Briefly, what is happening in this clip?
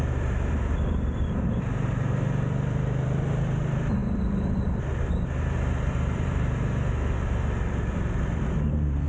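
BMW F900XR motorcycle's parallel-twin engine running under way.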